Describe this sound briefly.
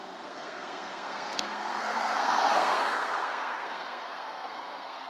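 Fire engine pulling out of its station, its engine running amid street noise.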